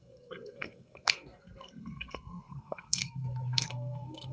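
Close-miked chewing of a half-boiled egg, with wet mouth sounds and sharp lip smacks at irregular moments. A low hum of about a second comes in after the middle.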